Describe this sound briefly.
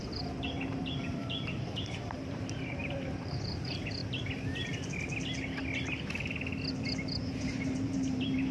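Several birds chirping and whistling.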